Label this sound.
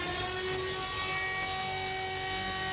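siren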